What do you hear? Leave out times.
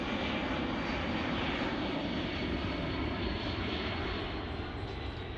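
Boeing C-17 Globemaster III's four Pratt & Whitney F117 turbofans on a slow, gear-down pass close overhead.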